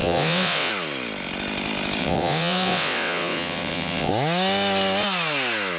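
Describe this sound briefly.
Stihl MS 500i chainsaw, a fuel-injected two-stroke, idling steadily between throttle bursts.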